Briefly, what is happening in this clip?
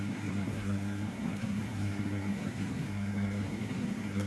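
Steady low electrical hum, even and unchanging.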